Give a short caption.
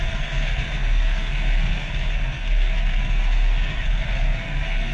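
Onboard sound of a radio-controlled model airplane in flight: its wing-mounted propeller and motor running steadily, with wind rumbling over the camera mounted on the plane.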